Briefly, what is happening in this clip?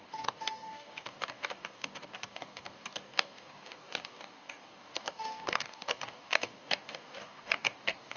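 Keys on an MSI CX640 laptop's island-style keyboard being pressed one at a time, a stream of light clicks at an uneven pace.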